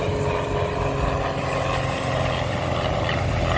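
Engine of a small display aircraft droning overhead, a steady tone that sinks slightly in pitch.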